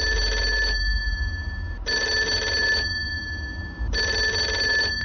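Public payphone ringing: three rings about two seconds apart, each a bell-like trill of about a second that rings on and fades before the next. The ringing stops as the handset is lifted.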